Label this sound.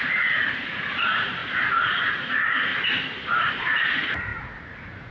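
crow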